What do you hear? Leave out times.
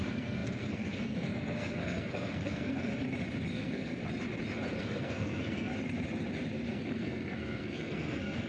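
Indonesian KAI passenger train's coaches rolling past at close range: a steady, loud rumble and rattle of steel wheels on the rails that holds throughout as carriage after carriage goes by.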